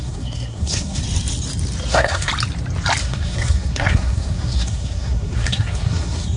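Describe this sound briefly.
Wet mangrove mud squelching and slopping in several short bursts.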